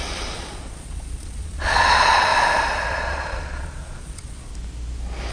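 A woman's slow, audible breathing: a soft breath in the first seconds, a longer, louder breath about two seconds in, and a short one near the end.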